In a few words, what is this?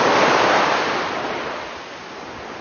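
waves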